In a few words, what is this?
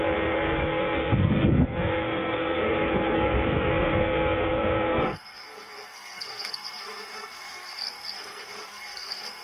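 pressure washer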